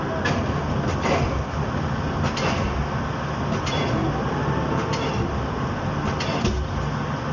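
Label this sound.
pile hammer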